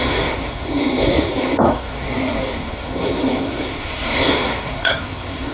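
Two sharp clicks, about one and a half and four and a half seconds in, from thin metal twin skewers knocking against a wooden chopping board as mushroom and beef are threaded on and the skewer is set down, over faint, regular breathing.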